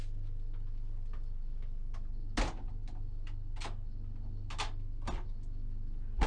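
Steady low electrical hum in a train carriage's toilet cubicle, broken by a string of sharp clicks and knocks from the door and fittings being handled. The loudest knock comes near the end, and the hum dips briefly just after it.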